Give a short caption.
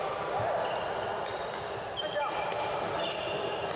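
Badminton doubles play in a large hall: sharp racket strikes on the shuttlecock and shoes squeaking on the court floor, over a constant din of voices from players on many courts.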